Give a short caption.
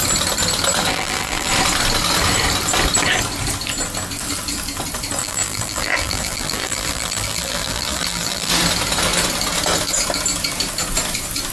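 Mamod TE1A toy steam traction engine running under steam, its oscillating cylinder and gearing making a fast mechanical rattle.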